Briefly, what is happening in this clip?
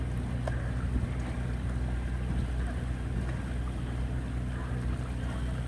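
Outboard motor of a coaching launch running at a steady speed, a low even hum.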